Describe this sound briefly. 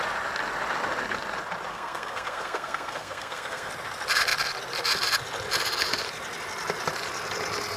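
Model locomotives running on a model railway: a steady electric-motor whir and wheel noise on the track.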